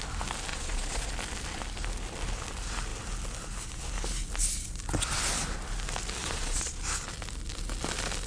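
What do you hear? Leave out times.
Crumbled cornstarch and gym chalk being squeezed and crushed by bare feet and hands: a steady crackly, crunchy crumbling, with a few sharp cracks as firmer chunks break.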